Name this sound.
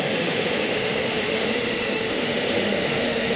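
model turbine engine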